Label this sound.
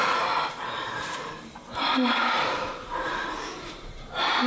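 breathing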